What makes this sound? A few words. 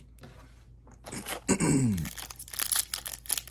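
foil wrapper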